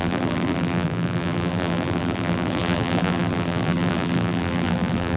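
Steady wind buffeting the microphone over the rush of choppy, wake-churned water.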